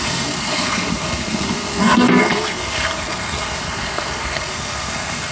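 Water running from a pipe spout in a steady trickle, with a short, louder clatter of dishes about two seconds in.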